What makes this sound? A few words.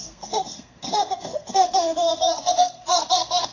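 dog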